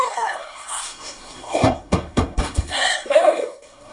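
A quick run of sharp knocks and thuds about two seconds in, between short wordless voice sounds.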